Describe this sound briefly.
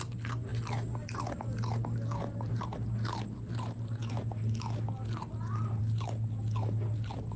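A dog crunching and chewing a thin, hard biscuit: irregular sharp crunches, some in quick clusters, over a steady low hum.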